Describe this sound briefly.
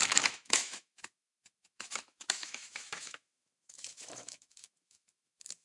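Kraft-paper mailing envelope being torn open and rustled.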